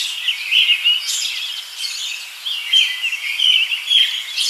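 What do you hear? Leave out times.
Birds chirping and calling continually, a busy stream of many short, high chirps with no low sound beneath them.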